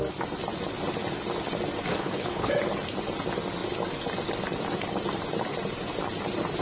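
Water boiling in a steel stockpot with pieces of corn on the cob: faint, continuous bubbling with many small pops.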